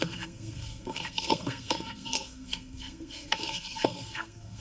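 A metal spoon stirring and scraping against a stainless steel bowl, mixing dry spice powders, with irregular clinks and scrapes several times a second.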